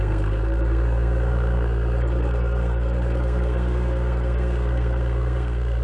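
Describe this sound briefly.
BMW M2's N55 turbocharged inline-six cold-starting through its M Performance exhaust.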